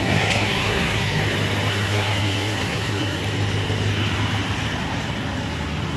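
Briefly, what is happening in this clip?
Street traffic ambience.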